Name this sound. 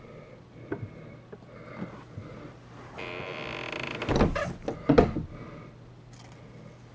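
door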